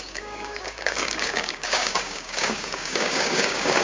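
Plastic wrappers of Indomie instant noodle packets crinkling in the hand as the packets are picked up and set down one by one.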